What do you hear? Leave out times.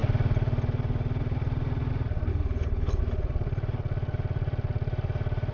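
Suzuki Gixxer 155 motorcycle's single-cylinder four-stroke engine running steadily through its exhaust while riding at low speed.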